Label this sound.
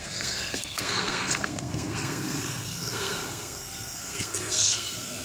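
footsteps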